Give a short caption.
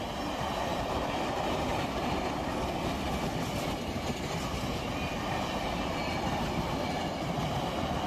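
A loaded freight train rolling steadily past at close range: a continuous rumble and rattle of wagon wheels on the rails, with a thin high ringing from the wheels running through it.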